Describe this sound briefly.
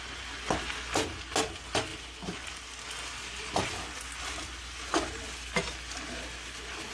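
Fried rice with chicken and vegetables sizzling in a skillet as it is stirred and turned with a wooden spatula, with a steady frying hiss and sharp, irregular knocks of the spatula against the pan.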